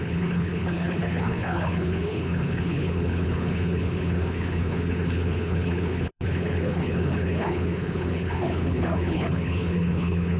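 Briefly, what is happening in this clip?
A steady, low-pitched machine hum that holds at one level throughout, with faint voices talking in the background.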